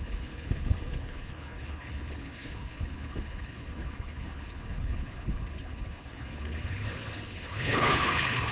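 Toyota pickup truck's engine idling steadily, a truck that runs but will not move. Near the end a louder engine noise swells with a rising pitch, and a reversing beep starts up.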